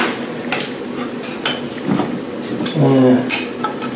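Scattered light metallic clinks and knocks as an LT77 gearbox's top cover is worked up off its locating dowels.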